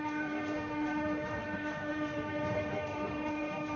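Train horn sounding one long, steady blast that cuts off near the end.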